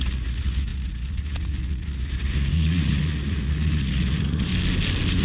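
Audi car driving through snow, heard through heavy wind rumble on an exterior-mounted camera microphone, with a steady engine hum coming up about halfway through.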